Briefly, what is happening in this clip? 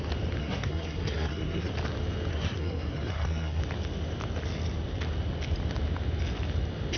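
Wind rumbling on the microphone over a steady outdoor hiss, with a few faint clicks scattered through.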